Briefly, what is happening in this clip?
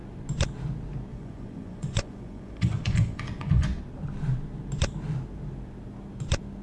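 Computer keyboard typing: scattered soft keystrokes, with four sharp, louder clicks spread through.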